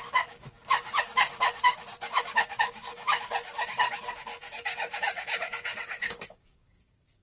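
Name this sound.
hacksaw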